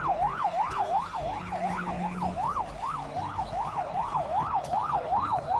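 Police car siren wailing rapidly up and down in a fast, even rise-and-fall cycle, about two to three sweeps a second.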